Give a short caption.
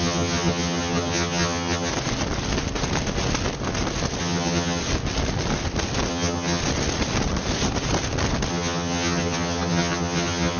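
Steady wind rush buffeting the microphone of a camera mounted on a moving motorcycle at road speed, with the Honda CB900F's inline-four engine running underneath at a steady pace.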